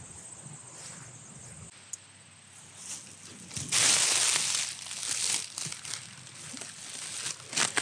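Dry straw mulch and chive leaves rustling and crunching as a clump of chives is handled and picked by hand, with a loud rustle about four seconds in and a few sharp crackles near the end.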